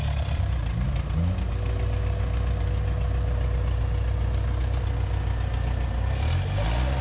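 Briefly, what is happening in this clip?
Engines of a tracked rice-carrier and a mired Kubota DC70 combine harvester running steadily.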